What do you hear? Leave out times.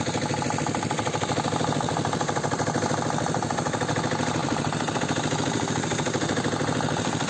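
Engine of a motorised outrigger fishing boat running steadily under way, a loud, even, fast chugging that does not change.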